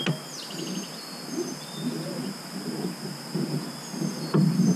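YakGadget manual power pole anchor being lowered on a kayak, rattling and knocking in its mount, with louder knocks near the end: the noise the owner hates about it. Crickets buzz steadily behind it, with a couple of bird chirps.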